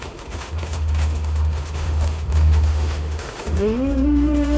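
Plastic cracker packets crinkling as hands rummage in them. About four seconds in, a person with a mouth full of dry crackers starts a long hummed note that rises, then holds steady.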